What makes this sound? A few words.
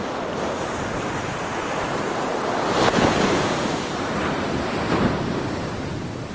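ocean waves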